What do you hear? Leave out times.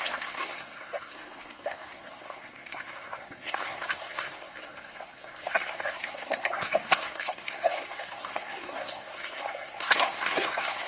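Shallow stream water splashing and sloshing irregularly as a person wades and dips a turtle and a fish in it, over the stream's steady trickle.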